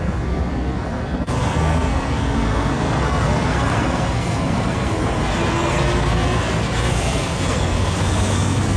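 City street traffic: a steady wash of car engine and tyre noise with a low rumble, jumping louder about one and a half seconds in and staying steady after.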